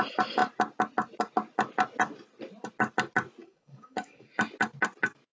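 A felt-tip pen dabbed rapidly onto paper on a table to make dots, at about six quick taps a second. The tapping pauses briefly about three and a half seconds in, then comes in another short run.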